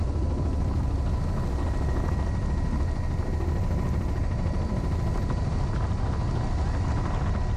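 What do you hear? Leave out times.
Helicopter engine and rotor running steadily in cruise flight, heard from inside the doors-off cabin as a loud, unbroken heavy rumble with faint steady whining tones above it.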